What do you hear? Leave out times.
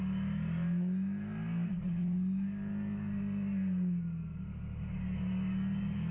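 KTM 890 Duke R parallel-twin engine heard onboard while riding, its note rising and falling over and over with the throttle, with several sudden jumps in pitch. Wind rush runs underneath.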